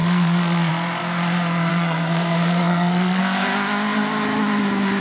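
Rally car engine held at high revs as the car drives past, a loud, nearly steady note that rises slightly in pitch about three and a half seconds in.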